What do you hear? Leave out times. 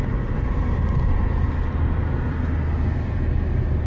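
Inside the cab of a Toyota 4Runner driving slowly on a gravel washboard road: a steady low rumble of tyres on gravel and engine.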